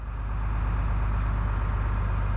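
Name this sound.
tractor engine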